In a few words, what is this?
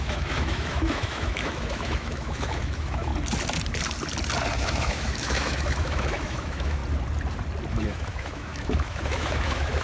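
water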